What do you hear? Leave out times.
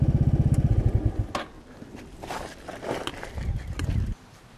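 Scooter engine idling with a steady, even pulse.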